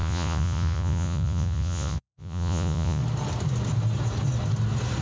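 Ashok Leyland diesel bus engine running steadily under way, heard from inside the bus with road noise. The sound cuts out for a moment about two seconds in.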